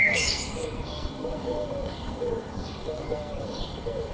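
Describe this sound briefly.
Birds singing.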